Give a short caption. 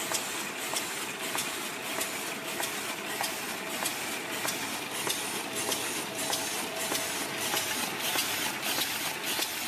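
Fully automatic small paper bag making machine running.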